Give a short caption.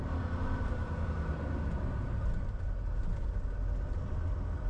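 Volvo semi-truck heard from inside the cab while driving.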